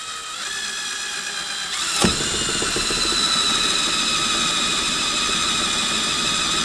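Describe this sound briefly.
Cordless drill spinning up and boring a screw hole through a fiberglass car side skirt.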